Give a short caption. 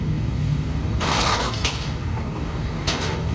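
Vehicle engine running steadily at low revs as a Toyota sedan is driven up the steel ramps onto a car-carrier trailer.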